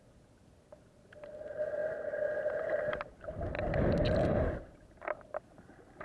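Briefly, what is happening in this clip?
Muffled underwater sound picked up by a camera held below the surface: irregular swishing and gurgling bursts of water moving around it as the snorkeler swims.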